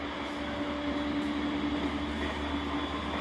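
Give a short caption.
JR East E231 series 1000 equipment-renewed electric train, heard from on board: the traction motors' and inverter's whine rises slowly in pitch over the steady rumble of the wheels on the rails as the train picks up speed.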